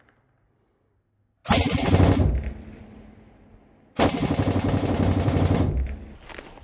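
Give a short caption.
Machine gun firing four bursts of automatic fire, the last one the longest, each burst trailing off in a fading echo.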